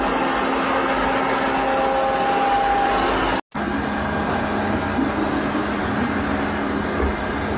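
Robot vacuum cleaner running, a steady whirring hum, first on a wooden floor and then on a doormat. The sound drops out for a split second a bit under three and a half seconds in and comes back with a slightly different tone, with a couple of faint knocks later on.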